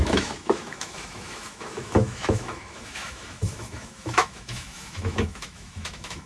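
Irregular knocks and bumps in a small enclosed space, about a dozen short ones spread unevenly over several seconds.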